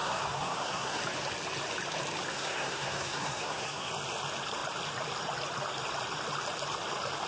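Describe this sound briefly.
Shallow woodland creek flowing steadily over branches and fallen leaves, a constant rush of running water.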